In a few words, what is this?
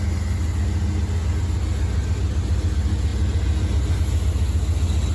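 freight train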